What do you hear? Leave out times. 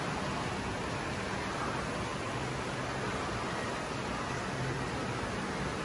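Steady rush of running and splashing water in an indoor water park hall, under a din of children's voices and crowd chatter.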